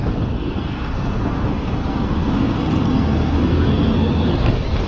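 Yamaha FZ motorcycle engine running at low speed, with a steady rumble that grows a little louder about halfway through, mixed with the noise of surrounding traffic.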